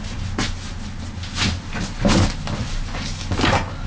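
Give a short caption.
A few short knocks and clatters of small objects being handled and set down.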